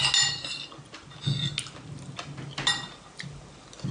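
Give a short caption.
A metal spoon clinking and scraping against a ceramic bowl several times, the first clink ringing briefly, with soft eating sounds between the clinks.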